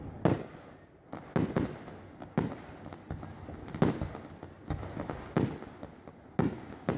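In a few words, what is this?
fireworks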